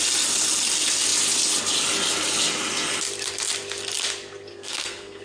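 Kitchen tap running into a glass vase for about three seconds, then several sharp snips of scissors cutting through flower stems.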